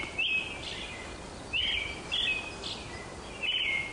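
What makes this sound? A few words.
bird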